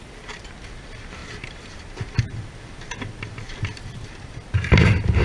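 Close-up handling noise from hands at work in a roof valley: scattered light clicks and taps, then a louder, rough scrape and rustle lasting under a second, near the end.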